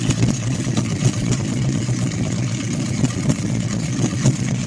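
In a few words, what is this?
car engine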